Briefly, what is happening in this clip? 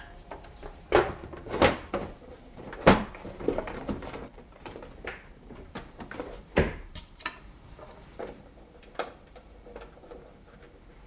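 Scattered clicks and knocks of hands handling and fitting parts in a Marantz CD-40 CD player's chassis and its sheet-metal cover as it is reassembled and screwed shut.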